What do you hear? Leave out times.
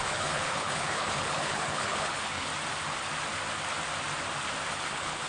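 Fast river rushing over rocks, a steady rush of water.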